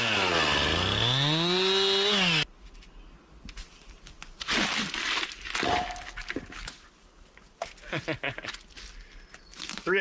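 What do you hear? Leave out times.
Two-stroke chainsaw bucking a thin sapling log into short lengths: the engine runs at high revs and its pitch sags and recovers over and over as it bites through each cut.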